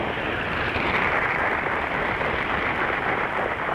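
Steady shortwave static and hiss from an Icom IC-R70 receiver tuned to 17705 kHz, with no programme audio standing out: the Radio Habana Cuba broadcast is buried in the noise at this moment.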